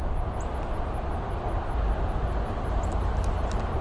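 Wind buffeting an action camera's microphone: a steady low rumble and rush of noise.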